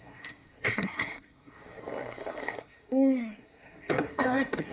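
Eating and breathing sounds of a person having spicy ramen: sharp mouth or utensil clicks, a breathy, noisy stretch a couple of seconds in, and short vocal sounds falling in pitch. They are reacting to the spice with a runny nose.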